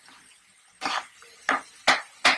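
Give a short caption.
Plastic spatula knocking and scraping against a nonstick frying pan as boiled, mashed potatoes are pressed and mixed into the masala: about six short strokes at uneven intervals.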